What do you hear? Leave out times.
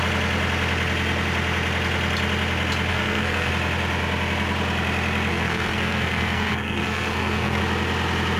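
Narrowboat's inboard engine running steadily under way.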